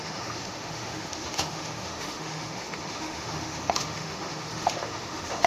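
Chicken simmering in its own juices in a steel pot, a steady bubbling hiss, with a few sharp taps as ground masala paste is spooned in.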